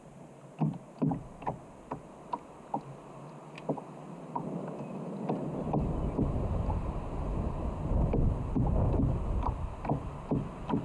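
Small waves slapping and knocking against a kayak hull in short, irregular knocks, about one or two a second. Wind buffeting the microphone sets in about halfway and grows louder toward the end.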